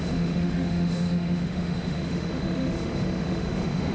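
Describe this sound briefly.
Trolza-5275.03 Optima trolleybus running, heard from inside the passenger cabin: a steady hum of the electric drive and road noise, with a faint constant high whine.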